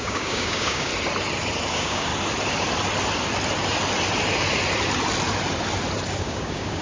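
Steady rush of the Ganges flowing past the stones at its bank, mixed with wind on the microphone.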